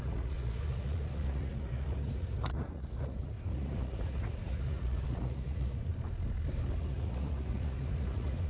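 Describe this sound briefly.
Steady wind buffeting the microphone over a fishing boat's motor running low and even, with choppy water around the hull.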